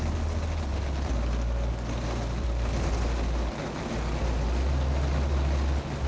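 Wind buffeting the microphone in a heavy, uneven rumble over a steady hiss.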